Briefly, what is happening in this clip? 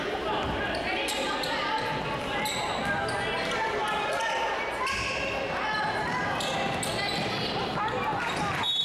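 Voices of spectators and players calling out across an echoing school gym during a basketball game, with a basketball bouncing on the court.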